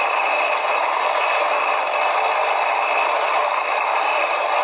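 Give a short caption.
Quad bike (ATV) on a trail ride, with steady engine noise and constant rattling and clattering of the machine over rough ground.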